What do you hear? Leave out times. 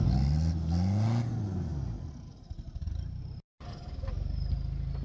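Diesel engine of a short-wheelbase Toyota Land Cruiser 70 revving up and down in repeated bursts under heavy load as it claws up a muddy, rutted climb.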